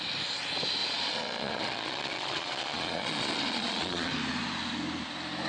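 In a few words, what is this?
car engine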